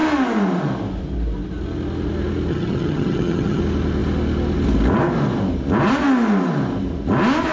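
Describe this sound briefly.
Kawasaki sportbike engine on a cold start after sitting 15 days, idling while the throttle is blipped into about five short revs that rise and fall.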